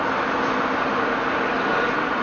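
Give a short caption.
Steady road and engine noise of a car, heard from inside the cabin while driving.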